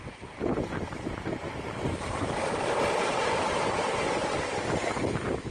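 Small waves breaking and washing up the sand, with a wave's rushing hiss building about two seconds in and fading near the end. Wind buffets the microphone throughout.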